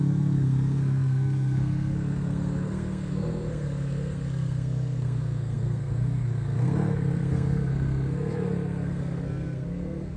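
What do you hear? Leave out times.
Side-by-side UTV engine revving as the machine drives out of a muddy ditch onto sand.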